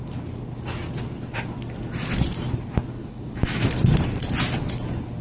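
Schipperke wrestling with a cushioned dog bed: irregular bursts of fabric rustling and scuffing, with a few sharp clicks, loudest about three and a half to five seconds in.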